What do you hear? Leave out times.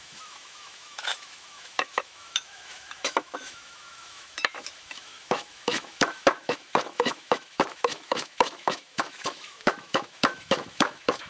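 Wooden pestle pounding chili and herbs in a wooden mortar for a chili sauce.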